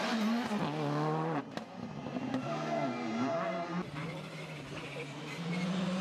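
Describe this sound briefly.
A Škoda Fabia R5 rally car's 1.6-litre turbocharged four-cylinder engine driven hard through several passes. Its pitch repeatedly climbs and drops back at each gear change.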